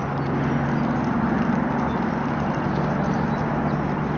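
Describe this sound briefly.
Hoofbeats of a Rocky Mountain Horse gelding gaiting on a dirt arena under a rider, in the breed's smooth four-beat ambling saddle gait.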